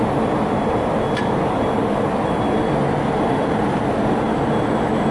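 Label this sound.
machinery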